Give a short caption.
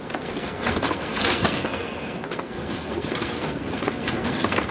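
Close mouth sounds of someone eating a popsicle: licking and sucking on the frozen treat.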